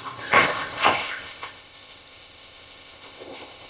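Steady, high-pitched chirring of crickets, with two sharp knocks about half a second apart near the start.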